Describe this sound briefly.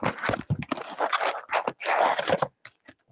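Cardboard Panini Prizm retail card box being torn open along its perforated tab: a few sharp clicks.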